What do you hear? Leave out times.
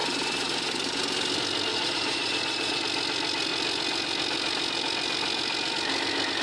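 Detroit Diesel Series 60 inline-six diesel engine on a run stand, running loud and steady just after a cold start.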